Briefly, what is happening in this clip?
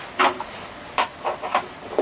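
Small steel threaded studs clicking and clinking as they are picked up and handled on a bench tray: a string of sharp ticks.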